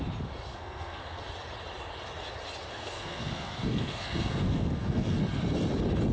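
Wind buffeting the microphone in low, rumbling gusts, one near the start and a longer, louder one from about four seconds in. Under it, a saddle-tank steam locomotive approaches working a train.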